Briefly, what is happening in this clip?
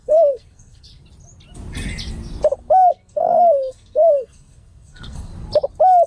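Male spotted dove cooing.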